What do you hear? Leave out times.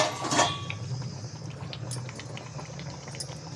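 Metal slotted spoon clinking and scraping against the side of a metal cooking pot while stirring chicken pieces with yogurt.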